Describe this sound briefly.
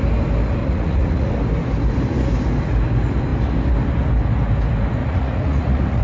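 Steady low rumble inside an enclosed Ferris wheel gondola, with a few faint clicks.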